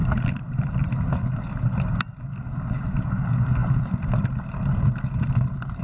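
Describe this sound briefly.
Muffled wind and rolling rumble on a mountain bike's action camera as it rides a rocky dirt singletrack, with scattered short knocks and rattles from the bike going over rocks.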